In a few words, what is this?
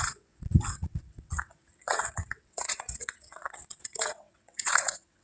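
footsteps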